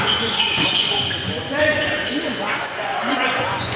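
Live basketball game sound in a gym: a basketball dribbled on the hardwood court, sneakers squeaking in short high chirps, and players calling out to each other.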